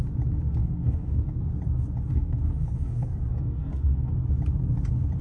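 Car driving, heard from inside the cabin: a steady low rumble of road and engine noise, with faint scattered ticks.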